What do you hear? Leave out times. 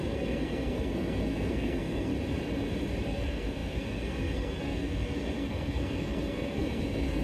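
A Norfolk Southern mixed manifest freight train's cars rolling past: a steady rumble of steel wheels on the rails, with no locomotive in earshot.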